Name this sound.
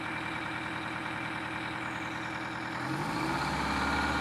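bus engine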